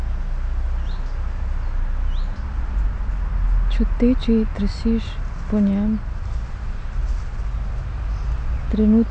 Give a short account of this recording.
sedeč v tišini mračne sobe, toplo mračne, z utripi, vmes med bližino teles, čuteči, drsiš po njem, trenutki utripajoče čutnosti, in ranjenosti, od drugega, od sebe, hočeš še bližje, nastavljaš telo besede, razpiraš čas, da dosegaš najtanjše tančice, v besedah, hočeš čutiti samost, v kateri počiva prašno jutro poletnega žvrgolenja